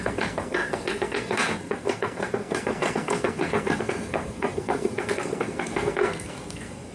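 Cooking oil poured from a plastic bottle into a hot frying pan: a dense run of crackles and gurgling as the stream hits the pan. The pouring ends with a sharp knock about six seconds in.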